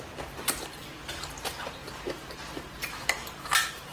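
Close-up chewing of a mouthful of boneless chicken feet, with a handful of sharp clicks spread through it from the mouth and from chopsticks against the bowl.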